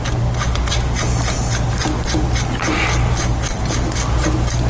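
Steel bearing cone being turned by hand onto the left-hand thread of a one-piece bicycle crank: a faint, quick run of small metallic ticks and scrapes, several a second, as the threads engage.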